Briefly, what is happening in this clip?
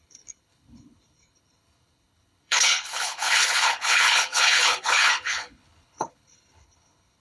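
A flat steel plate rubbed back and forth over the black-coated steel ways of a homemade lathe bed, marking the high spots while the bed is levelled.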